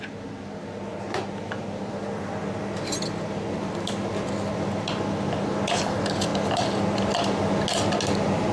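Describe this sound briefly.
Electric mini chopper grinding shallot, chilli and garlic.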